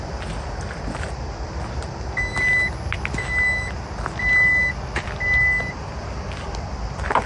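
Power tailgate of a 2025 MG HS closing: four warning beeps about one a second while it lowers, then a sharp thud as it latches shut near the end.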